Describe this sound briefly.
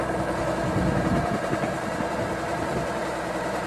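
Kubota DC-105X rice combine harvester running steadily, its diesel engine and grain unloading auger working while threshed rice is discharged from the spout into a sack.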